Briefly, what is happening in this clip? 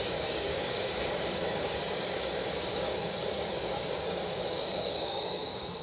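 Steady hiss of steam escaping from leaks on an Aster BR 96 live-steam model locomotive standing still under steam.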